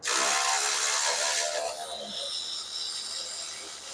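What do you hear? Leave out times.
Cordless ratchet spinning a strut top-mount nut off its stud.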